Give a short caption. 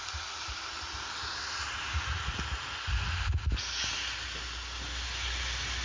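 Frozen ground beef patties sizzling in a frying pan with no oil, a steady hiss.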